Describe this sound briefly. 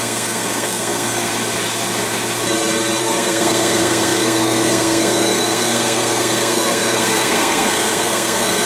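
Abrasive blast cabinet running with a steady hiss and hum.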